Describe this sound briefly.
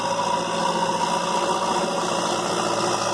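JCB backhoe loader's diesel engine working hard as the front bucket scoops and lifts sand.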